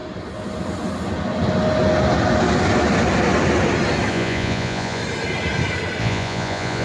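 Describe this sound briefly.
EP1P electric locomotive and its train of passenger coaches passing at speed.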